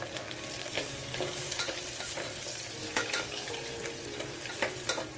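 Sliced onions and green chillies sizzling in hot oil in a pressure cooker, stirred with a spoon that clicks and scrapes against the pot.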